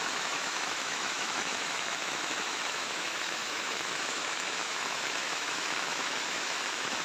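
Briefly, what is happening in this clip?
Muddy rainwater gushing out of a concrete drain pipe and splashing over rocks under heavy rain: a steady rushing, hissing water noise with no breaks.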